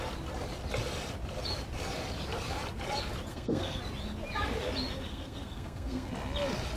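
Hand milking a cow: milk squirting from the teats into a pail in short, rough hissing squirts, repeated irregularly about once a second.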